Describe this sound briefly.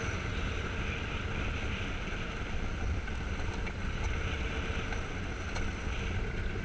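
Iceboard runners gliding over clear lake ice, a steady scraping hiss, with wind buffeting the microphone.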